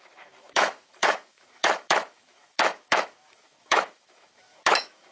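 Semi-automatic pistol firing during a practical shooting course of fire: about ten sharp shots, spaced irregularly, some in quick pairs.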